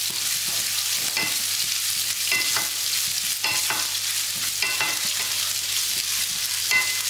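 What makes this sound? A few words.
frying pan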